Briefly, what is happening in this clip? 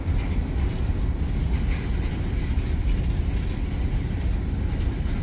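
Freight train of empty hopper cars rolling steadily past, a continuous low rumble of wheels on rail.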